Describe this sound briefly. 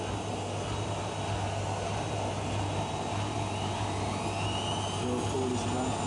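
Two front-loading washing machines spinning side by side: a Miele W5748 holds its final spin at 1200 rpm with a steady hum, while a Whirlpool AWM 1400 makes a short spin burst of about 500 rpm.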